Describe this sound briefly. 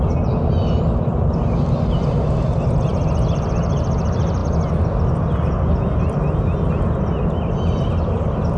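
Outdoor ambience: a steady low rumble with small birds chirping now and then, and two short, fast high trills.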